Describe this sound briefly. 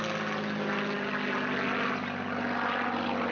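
Hawker Hurricane's Rolls-Royce Merlin V12 piston engine and propeller running at display power as the fighter flies past overhead.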